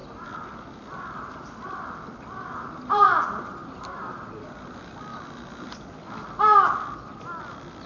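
A crow cawing twice: one loud, short caw about three seconds in and another about three and a half seconds later.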